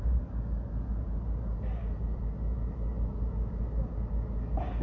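Low, steady rumble of demolition work by an excavator tearing down a building, with two brief, faint higher sounds about two seconds in and near the end.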